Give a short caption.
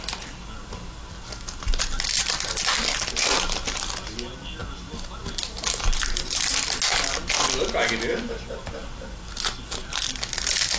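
Foil trading-card packs crinkling and tearing as they are handled and opened by hand, in scattered short, sharp rustles with cards sliding between them.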